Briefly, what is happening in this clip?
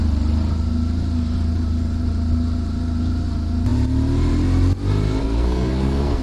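Motorcycle engine running and pulling away.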